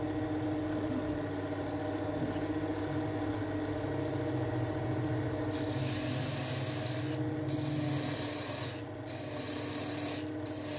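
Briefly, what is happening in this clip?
Wood lathe running with a steady motor hum while a turning tool works the spinning wood, its scraping noise starting and stopping in stretches.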